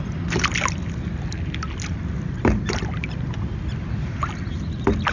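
Stand-up paddleboard paddle strokes: the blade dipping into calm water and lifting out with splashes and dripping, the sharpest about two and a half seconds in and a pair near the end, over a low steady rumble.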